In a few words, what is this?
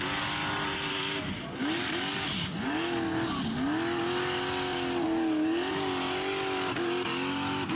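buggy engine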